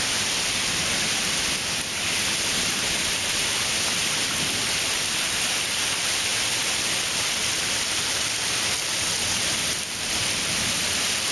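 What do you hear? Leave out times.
Heavy rain pouring down in a steady, dense hiss.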